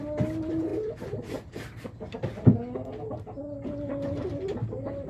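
Young chickens calling with drawn-out, repeated clucking notes, several in a row, with a few sharp knocks among them.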